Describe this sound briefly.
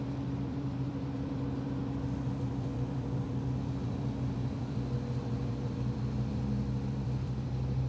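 Scania OmniCity bus's diesel engine and running gear heard from inside the saloon, a steady low drone.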